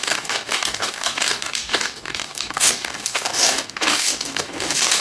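Gift wrapping crinkling and rustling in quick, irregular crackles as a small present is unwrapped by hand.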